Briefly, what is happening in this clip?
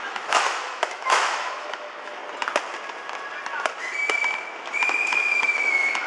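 Firecrackers and fireworks going off in a city street.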